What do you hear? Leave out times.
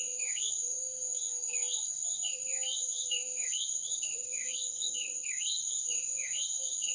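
White-chested babbler (pelanduk dada putih) singing without pause.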